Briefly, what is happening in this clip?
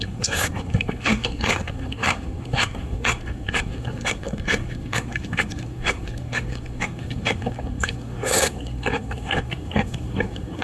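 Close-miked eating.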